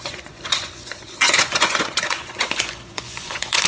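Plastic chocolate wrappers being handled and crinkling, in several irregular bursts starting about one and a half seconds in.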